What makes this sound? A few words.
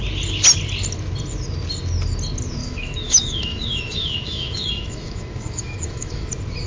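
house finch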